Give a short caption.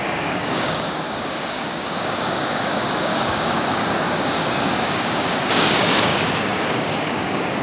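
Ocean surf breaking on a beach.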